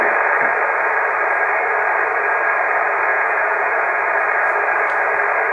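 Hiss from an HF transceiver's speaker tuned to an empty frequency on the 20 m amateur band: steady band noise with no station answering the CQ call. It fades out near the end.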